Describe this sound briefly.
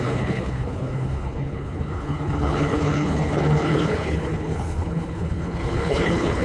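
Bombardier MultiLevel commuter train pulling out of the station, its double-deck coaches rolling past on the rails with a low drone and a rumble that grows louder as it gathers speed.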